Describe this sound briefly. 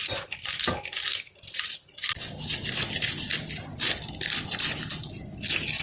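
Corn kernels being rubbed and scraped off the cob by hand into a steel pot, a run of short crunchy scraping strokes.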